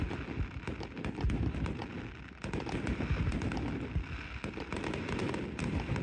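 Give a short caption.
Aerial fireworks bursting overhead in rapid succession.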